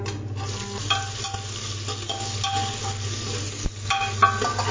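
Sliced onions and green chillies dropped into hot oil in an aluminium pressure cooker. A loud, steady sizzle starts about half a second in, while a metal slotted spoon stirs and scrapes against the pan in short, repeated scrapes.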